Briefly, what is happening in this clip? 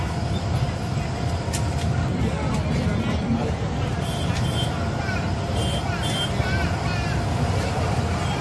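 Steady low drone of an Ashok Leyland Viking diesel bus cruising on the highway, with engine and road noise heard from inside the passenger cabin.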